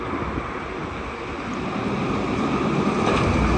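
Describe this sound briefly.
Gillig transit bus approaching and driving past close by.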